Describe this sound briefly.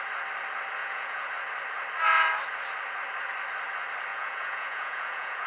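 Soundtraxx Tsunami sound decoder in an HO-scale EMD GP38 model locomotive playing diesel locomotive sounds through its small onboard speaker.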